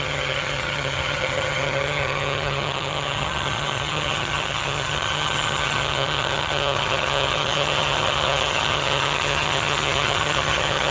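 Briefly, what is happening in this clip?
Massey Ferguson 240 tractor's three-cylinder diesel engine running steadily under the heavy load of an overloaded sugarcane trolley, with a held whine over the engine drone.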